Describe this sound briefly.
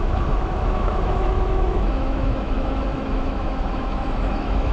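Steady rumble of wind on the microphone and bicycle tyres rolling on an asphalt cycle path while riding, with a faint steady hum on top.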